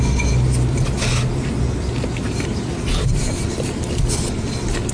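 Light scrapes and small clicks of disposable wooden chopsticks in a bowl of rice, with a dull knock about three seconds in.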